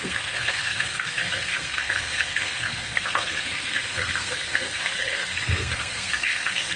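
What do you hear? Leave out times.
Chicken pieces frying in shallow oil in a wok: a steady sizzle with scattered pops and crackles.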